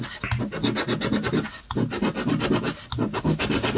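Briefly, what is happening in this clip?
A large copper coin scratching the latex coating off a scratch-off lottery ticket in runs of quick back-and-forth strokes, with short pauses between runs.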